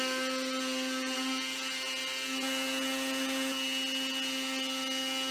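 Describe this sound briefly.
Corded handheld power tool cutting into a vinyl plank, a steady high whine whose pitch sags briefly a few times as the tool bites.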